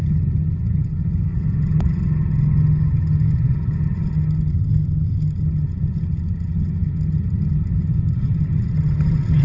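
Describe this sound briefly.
Motorcycle engine running on the move, its pitch rising and falling with throttle and gear changes.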